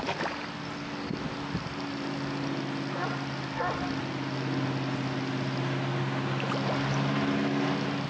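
An engine runs with a steady drone that grows louder, peaks near the end and then eases off. Koi splash at the pond surface as they feed, with a few short sharp splashes.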